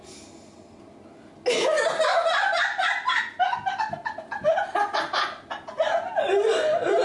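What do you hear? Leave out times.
Two women laughing together.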